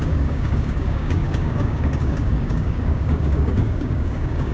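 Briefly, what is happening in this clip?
Miniature passenger train running steadily along its track, heard from an open passenger car: a continuous low rumble with light clicking of the wheels over the rail joints.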